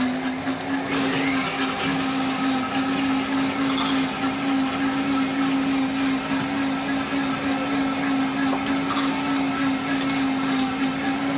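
A small electric motor running steadily with an even, single-pitched hum.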